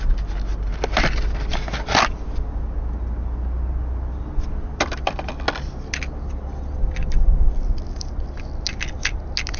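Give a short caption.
Irregular clicks, rattles and scrapes of a plastic Toystar Spy-R toy airsoft revolver being handled and worked in the hand, some coming in quick clusters, over a steady low rumble.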